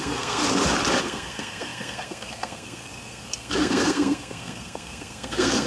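Three faint, brief rustling scrapes: hands handling the camera and knife, about half a second in, about four seconds in, and near the end, in a quiet small room.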